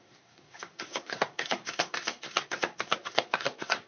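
A deck of tarot cards being shuffled overhand in the hands. After a short hush, a fast, even run of soft card slaps starts about a second in, about seven a second.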